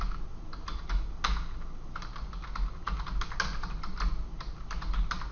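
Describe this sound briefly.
Typing on a computer keyboard.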